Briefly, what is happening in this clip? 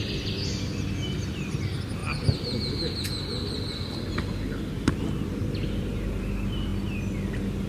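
Steady outdoor background noise.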